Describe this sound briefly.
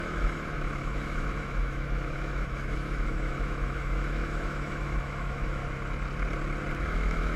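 Single-cylinder four-stroke quad bike engine running at a steady cruise.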